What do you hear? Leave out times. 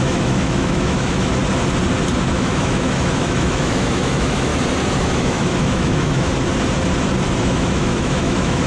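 Steady rushing airflow noise in the cockpit of a Schweizer SGS 2-32 glider in flight, with a faint steady hum beneath it.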